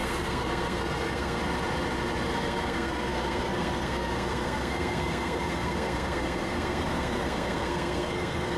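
Steady hum and rumble inside a Ford Explorer's cabin as it creeps in reverse while its Active Park Assist steers the wheel by itself.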